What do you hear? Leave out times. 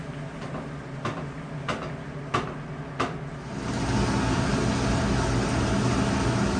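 Breaded chicken deep-frying in oil in a commercial kitchen: a steady hum with a light hiss and scattered crackles.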